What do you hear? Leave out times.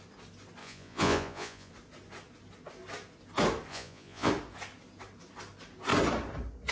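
A large metal frying pan knocking on the gas-hob grate several times, sharp clacks, as the pasta is tossed and stirred with the pecorino.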